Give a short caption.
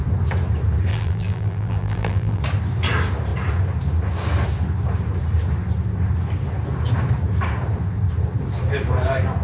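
Indoor bowls hall ambience.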